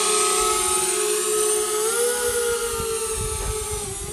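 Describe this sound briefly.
Small multirotor drone flying, its propellers making a steady whine that drifts slightly up and down in pitch.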